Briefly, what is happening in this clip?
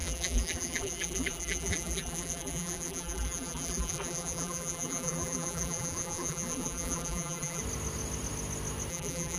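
Crickets chirring steadily in a high, finely pulsing trill.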